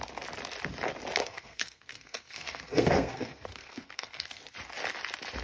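Dried cornstarch crunching and crumbling as a hand squeezes it: a run of small crackles, with one louder squeezing crunch about two and a half seconds in.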